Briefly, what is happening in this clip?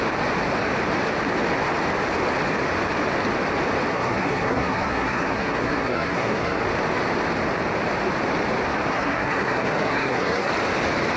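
Muddy floodwater rushing and churning past, a steady, unbroken noise.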